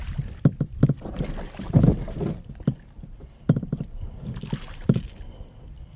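Several irregular knocks and bumps on a plastic kayak's hull and gear as an angler shifts and works a rod and reel, over a low steady rumble of water and wind on the microphone.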